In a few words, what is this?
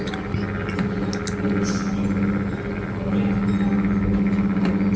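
turntable motor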